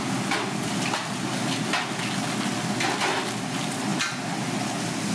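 Aluminium foil crinkling as a burger is wrapped and squeezed shut by hand: an irregular run of sharp crackles over steady kitchen background noise.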